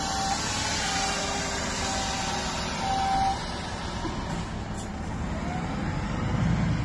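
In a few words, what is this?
fire truck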